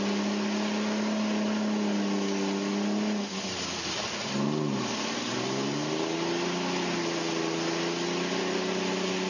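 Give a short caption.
Ford Ranger pickup engine revving hard and held at high revs while its wheels spin in deep mud and icy water without traction: the truck is stuck.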